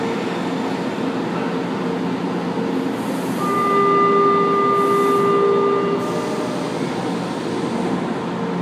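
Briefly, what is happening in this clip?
São Paulo Metro Line 2 trains running through an underground station: a steady rumble of cars rolling past the platform.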